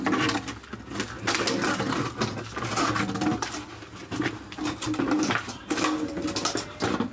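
Empty plastic water bottle crackling and clattering on concrete as a dog bites, paws and pushes it around, in a run of irregular crinkles and knocks.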